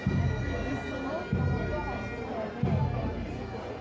Pl. Polig Montjarret, Lorient, França - Ambiance Festival Interceltique and beer
ENG: Ambience of a bar during the Festival Intercletique in Lorient (Britanny-France). While having a beer, a "bagad" passes by. Recorder: Samsung Galaxy S6 and Field Recorder 6.9.
FR: Ambiance dans un bar en plein air pendant le Festival Interceltique. Pendant la bière, un "bagad" passe par la place.
13 August 2021, 18:00